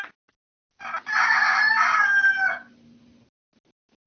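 A rooster crowing once, a call about two seconds long that drops a little in pitch at the end, heard through a video-call microphone. A short sound comes just before it.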